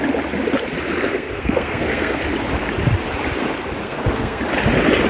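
Small waves lapping on a sandy river shore, a steady wash of water, with wind rumbling on the microphone in a few low gusts.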